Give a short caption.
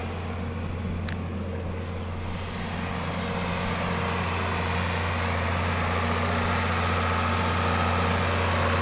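John Deere 4440 tractor's diesel engine running steadily under load as it pulls a liquid fertilizer applicator. It grows louder as the tractor passes close by.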